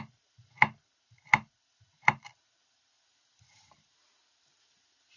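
Chef's knife slicing a sausage into rounds on a wooden cutting board: four sharp knocks of the blade on the board, evenly spaced a little under a second apart, then the cutting stops.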